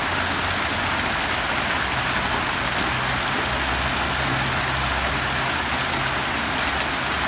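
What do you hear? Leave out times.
Steady rain falling: an even, unbroken hiss of drops.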